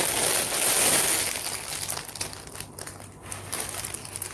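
Clear plastic bag crinkling as a wig is unwrapped and pulled out of it. The crinkling is loudest in the first second or so, then dies down to fainter, scattered rustles.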